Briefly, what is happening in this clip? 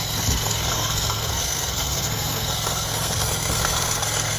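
Philips espresso machine with a LatteGo carafe frothing milk into a glass: a steady pump buzz with a hiss of airy milk froth pouring.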